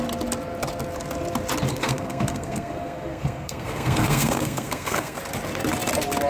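Teddy pigeons cooing in a wire-mesh loft, with a short, loud rustling burst about three and a half seconds in and a sharp click near the end.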